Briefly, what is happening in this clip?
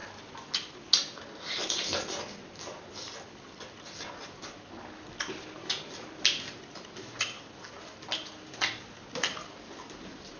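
Close-miked mukbang eating sounds of pork and rice eaten by hand: irregular wet mouth smacks and chewing clicks.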